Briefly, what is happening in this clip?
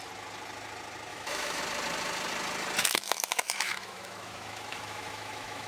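A car's engine idling while its tyre rolls over small plastic toy vehicles one after another.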